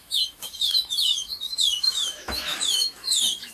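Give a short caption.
A shedful of canaries and goldfinch mules chirping together: a dense, constant run of short high chirps, each a quick downward sweep.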